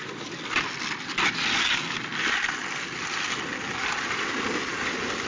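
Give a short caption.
Skateboard wheels rolling over paving slabs in a steady rumble, broken by many sharp clacks and knocks as the board hits the ground.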